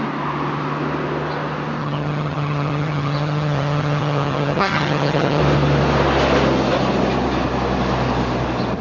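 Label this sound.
vehicle engine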